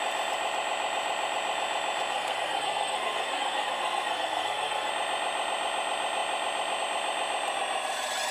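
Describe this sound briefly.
A 1/14-scale radio-controlled construction machine running, giving a steady engine-like hum with many overtones.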